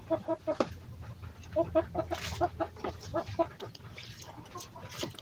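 A flock of backyard hens clucking softly: runs of short, quick clucks several times a second, with a few sharp clicks in between.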